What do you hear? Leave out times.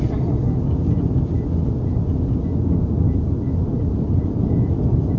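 Steady low road and tyre rumble inside the cabin of a moving Tesla Cybertruck, an electric pickup with no engine note.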